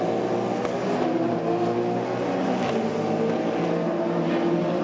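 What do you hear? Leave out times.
Endurance prototype race cars at speed, among them a Peugeot 9X8 with its twin-turbo V6 hybrid. Several engines overlap, their pitch repeatedly rising and falling as the cars accelerate, change gear and slow for corners.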